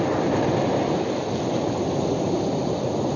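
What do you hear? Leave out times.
Small sea waves breaking and washing up a pebble beach.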